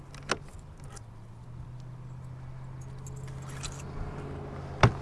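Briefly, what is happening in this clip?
Keys jangling.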